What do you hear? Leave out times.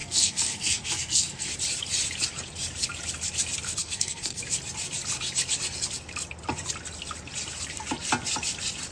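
Rapid, continuous rubbing strokes of an abrasive on metal, dressing a gasket sealing face from a Detroit Diesel 6-71's cooling system flat so it will seal. A couple of sharper knocks stand out.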